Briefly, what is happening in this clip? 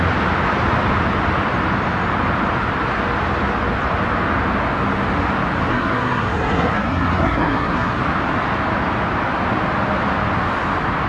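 Steady distant vehicle rumble and hiss, even in level.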